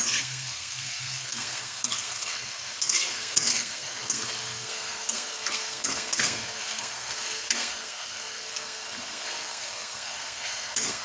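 Chopped tomato, onion and garlic sizzling in oil in a steel wok, with a spatula scraping and tapping against the pan every second or so as the tomatoes are stirred and mashed.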